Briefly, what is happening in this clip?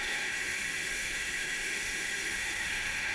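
Fantic TI sports moped's small two-stroke engine running under way, heard from the rider's seat.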